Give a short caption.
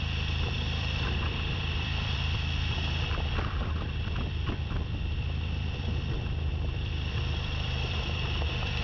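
Motorcycle engine running at a steady pitch while riding on a gravel road, with constant road noise and a few scattered clicks.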